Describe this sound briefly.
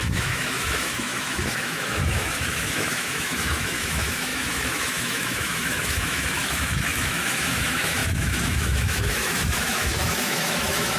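Stream water running steadily over rocks.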